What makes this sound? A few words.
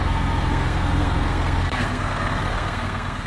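truck engine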